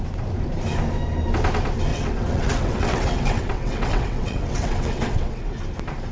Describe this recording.
ride on a bus line 90. the bus as pretty long and had a bending part in the middle that allows it to take narrow curves. this part of the bus was very squeaky. conversations of the few commuters. usual sounds on the bus, announcer naming the stops, rumble, door beep. (roland r-07 internal mics)